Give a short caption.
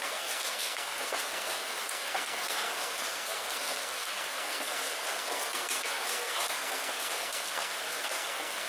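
Steady rain, an even hiss with many separate drop hits standing out from it.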